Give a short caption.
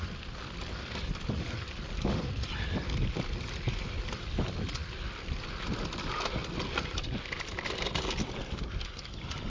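Wind buffeting a handlebar-mounted camera's microphone while a mountain bike rolls fast down a dirt forest trail. The ride brings a steady rumble of tyres and a stream of short rattles and knocks as the bike goes over bumps.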